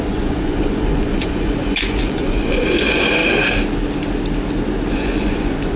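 Flathead screwdriver turning a brass terminal screw in a plastic three-pin mains plug: a sharp click about one and a half seconds in, then a short scraping rasp of metal on metal and plastic, with a few faint ticks over a low steady hum.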